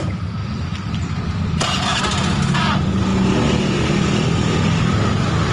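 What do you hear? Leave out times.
Motorcycle engine running steadily.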